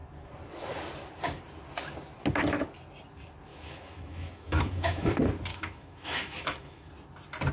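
Handling sounds as a graphics card is fitted into an open-frame mining rig: scattered knocks, clicks and scrapes of hard plastic and metal, with a sharp clack about two seconds in and a cluster of knocks and scrapes around four and a half seconds in.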